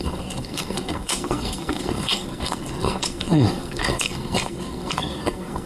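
Close-mic eating of sauced whole chicken wings: wet chewing and biting, with scattered sharp crunchy clicks.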